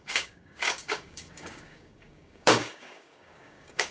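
Sharp metallic clicks of the bolt being worked on a suppressed Ruger American 7.62x39 bolt-action rifle, several in quick succession in the first second and a half. A single loud gunshot comes a little past halfway, and two more clicks follow near the end.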